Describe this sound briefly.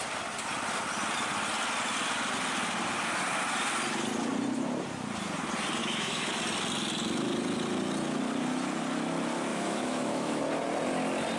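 Road traffic with heavy trucks.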